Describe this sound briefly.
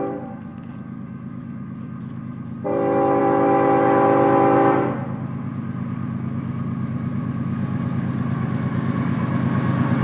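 Union Pacific diesel freight train approaching with its horn sounding four blasts.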